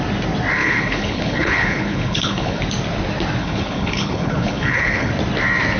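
Fingers mixing rice on a steel plate, with a few soft clicks. A bird calls in two quick pairs of short calls, about a second in and again about five seconds in.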